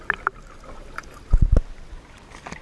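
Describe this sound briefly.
Water gurgling and sloshing.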